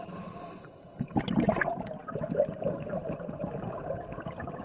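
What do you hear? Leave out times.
Scuba diver breathing through a regulator underwater: exhaled air bubbling and gurgling out of the exhaust.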